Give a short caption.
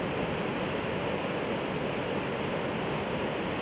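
Steady, loud rushing of river white water pouring over rapids.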